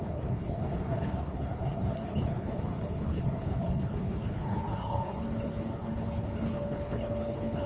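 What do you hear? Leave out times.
Singapore MRT train running, heard from inside the carriage: a steady rumble of wheels and running gear.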